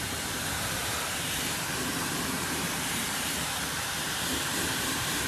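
Blow dryer running steadily, its air stream blowing through a Samoyed's thick double coat to dry it after a bath.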